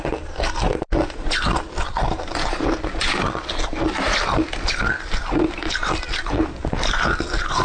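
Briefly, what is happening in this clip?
Shaved ice being chewed close to the microphone.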